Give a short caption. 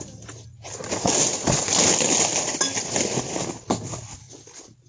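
Long harvesting pole working in the crown of an oil palm: a few sharp knocks and cracks.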